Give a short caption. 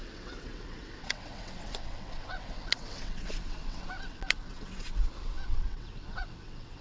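Geese honking in a scattered series of short calls, with a few sharp clicks between them over a low rumble.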